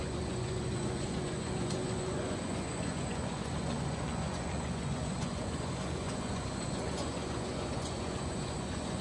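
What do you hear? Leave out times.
IMA Farmomac F570 rotary piston filler and capper running.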